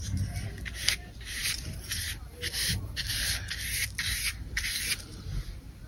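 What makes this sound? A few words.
canvas rubbing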